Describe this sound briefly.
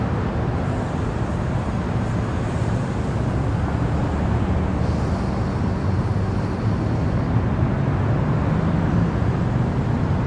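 Downtown city street ambience: a steady wash of traffic, with car and bus engines swelling and fading as they pass.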